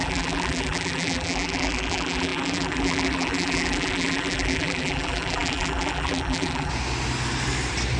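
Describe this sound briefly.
Steady city road traffic, with cars and other motor vehicles passing on a multi-lane boulevard.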